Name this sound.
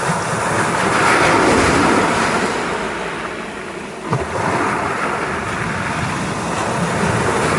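ocean waves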